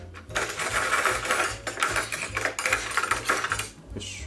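A paper towel being crumpled in the hand: a dense crackling rustle of many quick ticks lasting about three seconds, after a sharp click at the start.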